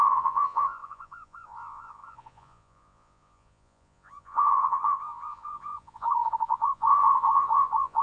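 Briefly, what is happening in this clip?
Zebra dove (perkutut) cooing.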